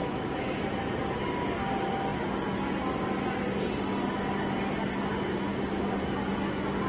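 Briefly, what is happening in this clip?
E5 series Shinkansen standing at the platform, its onboard equipment humming steadily.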